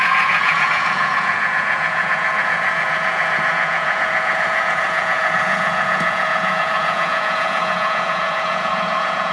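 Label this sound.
model train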